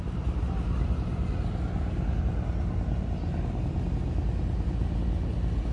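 A small river boat's engine running steadily under way, with an even low hum.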